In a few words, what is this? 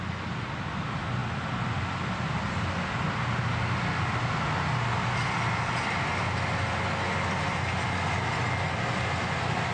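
rail grinder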